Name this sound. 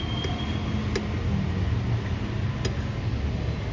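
ladle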